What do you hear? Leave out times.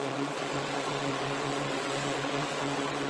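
Northrop Grumman E-2 Hawkeye's two turboprop engines running on the ground with the propellers turning.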